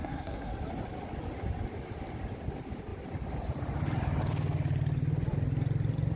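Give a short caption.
City street traffic.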